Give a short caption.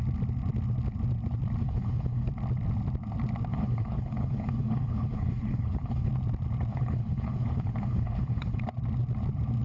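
Steady, loud wind rumble on the microphone of a GoPro riding on a racing bicycle at speed in a road-race bunch.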